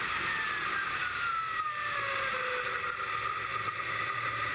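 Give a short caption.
Dragster coasting down after its run, with wind rushing past. A whine falls steadily in pitch as the car slows.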